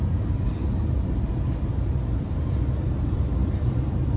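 Steady low rumble of road and engine noise inside a Tata car's cabin while it cruises along a highway.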